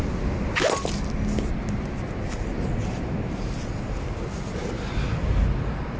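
A golf iron strikes a ball off a hitting mat once, a single sharp crack about a second in, over a steady low background.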